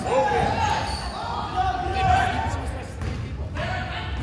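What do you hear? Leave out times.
A basketball being dribbled on a hardwood gym floor, with sneakers squeaking as players run and indistinct voices echoing in the gym.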